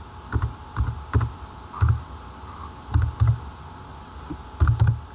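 Computer keyboard being typed: single keystrokes and short runs of clicks at an uneven pace, with a pause of about a second around three and a half seconds in.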